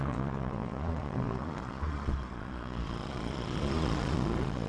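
Wind buffeting the microphone outdoors, a steady low rumble that rises and falls a little, with faint voices in the background.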